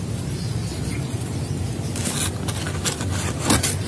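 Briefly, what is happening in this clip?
Rustling and scraping of leaves and branches in a waru tree as a hand and a hand-held camera push through the foliage.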